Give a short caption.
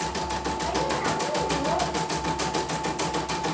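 CNY E900 portable embroidery machine stitching a test design, its needle clattering rapidly and evenly, after a repair of a machine that had been completely dead.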